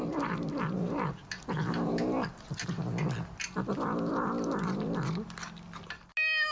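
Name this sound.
cat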